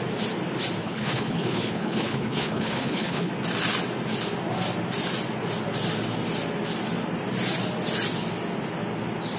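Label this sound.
hand rubbing powder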